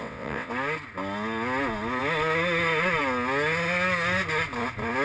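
Kawasaki KX dirt bike engine under ride, its pitch rising and falling over and over with the throttle, dropping sharply about a second in and again near the end.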